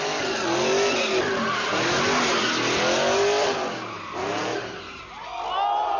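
A car engine revving hard while its tyres screech as it spins donuts, the revs rising and falling over and over. The revs drop back a little past halfway, then climb again near the end.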